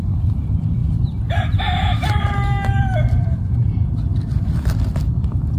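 A rooster crows once, about one and a half seconds in: a long held call that drops at the end. A spade cutting into garden soil makes a few short scrapes and knocks.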